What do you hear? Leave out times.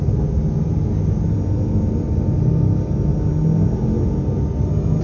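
SNCF Z 20500-series (Z2N) double-deck electric multiple unit standing at the platform with its on-board equipment running: a steady low rumble.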